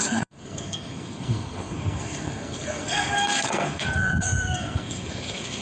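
A few short chicken calls, bunched about two and a half to four and a half seconds in, over a faint rustle of dry twigs and grass being pushed into the fire opening of a mud rocket stove.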